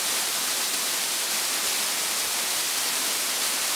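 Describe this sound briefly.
Waterfall pouring steadily down an ice-walled, partly frozen fall, heard as an even, unbroken rushing hiss.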